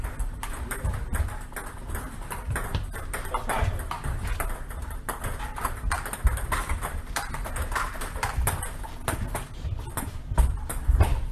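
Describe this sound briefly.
Table tennis balls clicking off paddles and the table in rallies, a steady run of quick, irregular clicks, with more knocks from neighbouring tables mixed in.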